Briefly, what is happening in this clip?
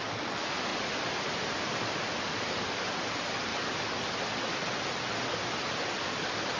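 A mountain stream rushing and splashing over rocks in a steady, even wash of water noise.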